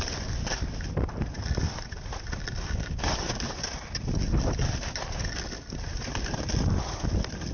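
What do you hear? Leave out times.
Faction skis scraping and carving over firm packed snow at speed.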